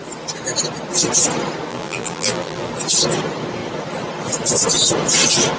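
Black marker drawing on a cardboard cutout: faint, short scratchy pen strokes, a few single ones and then a quick run of them near the end.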